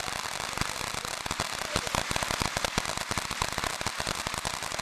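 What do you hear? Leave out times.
Ground fountain firework going off.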